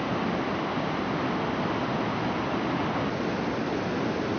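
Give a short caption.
Bow Falls on the Bow River, a broad waterfall and rapids, rushing with a steady roar of white water.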